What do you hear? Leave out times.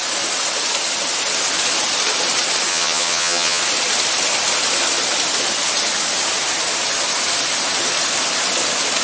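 Heavy rain pouring down, a steady dense hiss of falling and running water.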